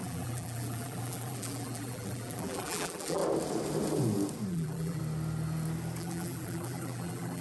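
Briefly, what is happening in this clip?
Miele vacuum cleaner running with its powered floor brush on a shaggy rug, a steady hum.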